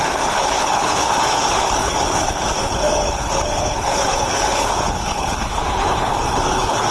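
Electric drift kart driving, its motor whining and gently rising and falling in pitch with speed, over a heavy rumble of wind on the onboard microphone.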